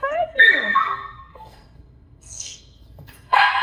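Small fluffy dog giving a high, wavering whine, then one bark about half a second in. Two quick, loud barks follow near the end.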